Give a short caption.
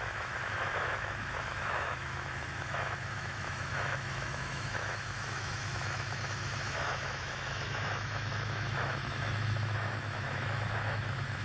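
Metro-North commuter train approaching and passing close by.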